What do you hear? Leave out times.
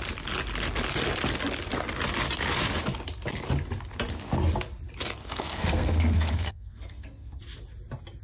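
Plastic packaging crinkling and tearing, with cardboard box handling, as a laptop stand is unwrapped by hand.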